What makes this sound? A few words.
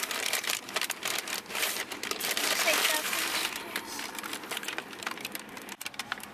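paper bag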